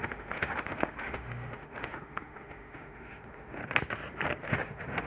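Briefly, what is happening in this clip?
Scissors cutting paper, with the paper rustling.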